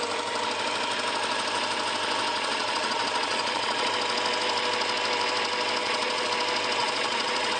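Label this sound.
car engine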